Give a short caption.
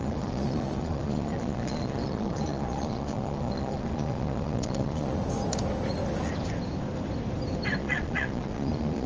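Outdoor ambience with a steady low rumble, over which birds call.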